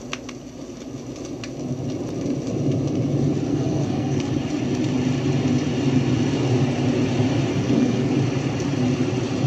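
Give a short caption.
A 45 rpm vinyl single playing on a turntable.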